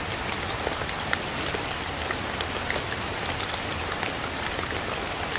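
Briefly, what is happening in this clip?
Steady rain: an even hiss of falling rain with many short, sharp drop hits scattered through it.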